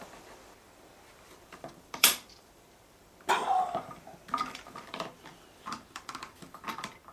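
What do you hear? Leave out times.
Plastic irrigation fittings being screwed together by hand: orange compression fittings turned onto the PTFE-taped threads of a grey PVC tee.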